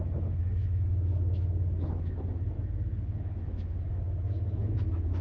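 Boat engine running steadily with a low hum, with a few short knocks near the end.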